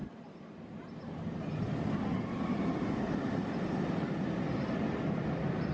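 A Bolliger & Mabillard inverted roller coaster train running along the steel track overhead, a loud rumble that builds over the first couple of seconds and then holds steady.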